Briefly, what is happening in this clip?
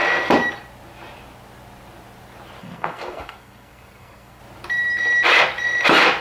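Cordless drill-driver with a Robertson bit driving a wood screw slowly into a wooden toboggan crossbar, in short trigger pulses of motor whine.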